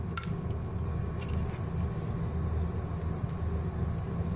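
Steady low kitchen rumble and hum, with a few light clinks of a ceramic plate lid against a steel pot about half a second in and again around a second and a half.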